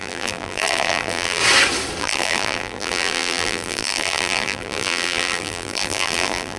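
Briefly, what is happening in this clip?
Water running steadily and faintly from a PVC return pipe into a holding tank.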